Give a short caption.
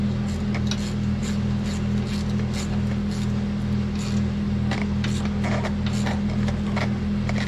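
A steady low machine hum runs throughout.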